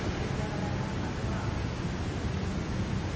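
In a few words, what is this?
ambient noise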